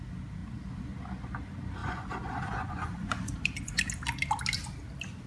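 Water sloshing in a plastic bucket as an aquarium net is worked through it, then a quick run of splashes and drips as the net is lifted out, loudest about three and a half seconds in. A steady low hum runs underneath.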